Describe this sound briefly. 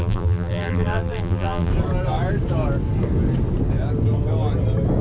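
Fishing boat's engines running steadily under way, with wind buffeting the microphone and water rushing past the hull; voices call out over the noise.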